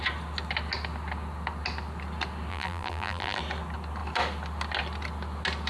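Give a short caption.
Irregular plastic clicks and snaps of LEGO bricks being pried apart with a brick separator and pulled off and pressed on by hand, over a low steady hum.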